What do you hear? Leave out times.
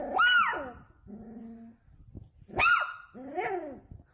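Beagle puppy howling in short, high calls that rise and fall in pitch: about five loud ones, with softer, lower calls in between.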